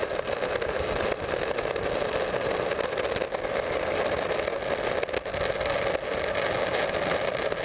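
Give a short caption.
Skateboard wheels rolling fast over asphalt close to the camera: a steady, loud rolling noise with frequent small clicks and knocks from bumps and cracks in the road.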